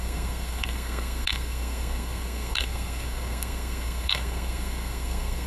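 Four separate computer mouse clicks, unevenly spaced.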